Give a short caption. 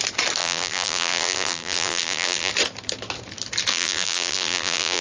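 Panini Optic Fast Break trading card pack wrappers being torn open and crinkled by hand, in bouts of crackling with short pauses between.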